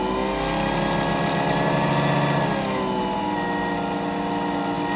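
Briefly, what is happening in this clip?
Electric motor spinning a disc of neodymium magnets at high speed beneath a copper strip, running with a steady whine.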